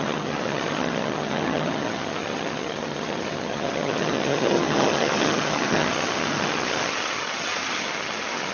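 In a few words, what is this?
ocean surf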